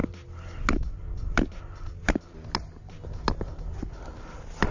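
A rock pounding a tent stake into hard ground: sharp, evenly paced knocks, about eight strikes at roughly one every three-quarters of a second. Wind rumbles on the microphone underneath.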